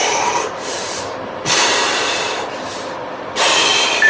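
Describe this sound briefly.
A man breathing hard in about four loud, hissing breaths while holding an abdominal V-sit under strain.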